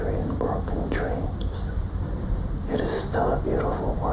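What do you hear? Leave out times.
A man whispering, reciting a poem in a soft, breathy voice with no voiced pitch.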